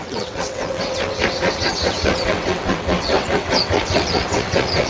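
Steam locomotive working past, its exhaust beating about three or four times a second with hissing steam.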